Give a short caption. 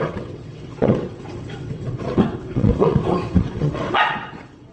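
Small dog barking at a balloon in short, high yips, a few times.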